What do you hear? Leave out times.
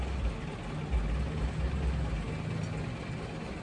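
Diesel truck engine running at low speed as the truck creeps forward.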